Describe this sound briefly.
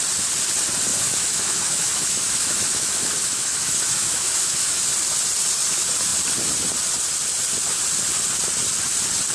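Steady rushing hiss of a vehicle driving through shallow floodwater, its tyres throwing up water over the road.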